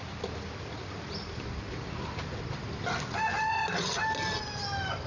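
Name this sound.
rooster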